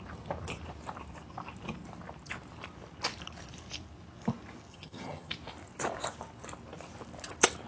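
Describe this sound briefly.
Close-miked mouth sounds of a person eating beef stew and rice by hand: chewing and lip-smacking, with many sharp wet clicks at irregular intervals.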